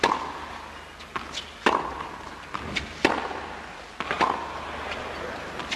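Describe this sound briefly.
Tennis rally.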